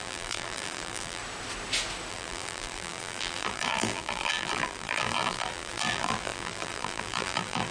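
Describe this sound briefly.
Plastic clicks and taps as an HTC Sensation XE phone is handled and slotted into its KiDiGi desktop cradle dock, coming in several irregular clusters.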